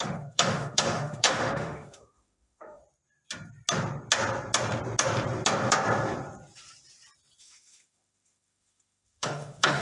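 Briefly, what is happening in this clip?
Hammering on split bamboo slats laid over wooden joists.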